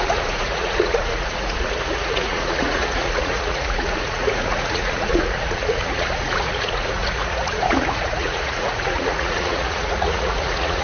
Emonska cesta, Ljubljana - flow of Gradaščica river
small Gradaščica river carries a lot of water and is flowing quickly after rainy days
(Sony PCM D50, DPA4060)